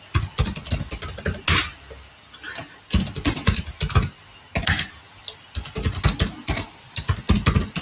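Computer keyboard typing in quick runs of keystrokes, with a pause of about a second near the middle and a few louder single strokes standing out.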